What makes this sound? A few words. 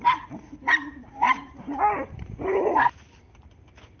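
dog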